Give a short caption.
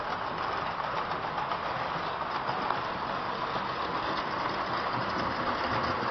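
Märklin H0 model diesel locomotive, a BDZ Ludmilla, running with its coaches: a steady whir of its small electric motor and a light rattle of wheels over the rails.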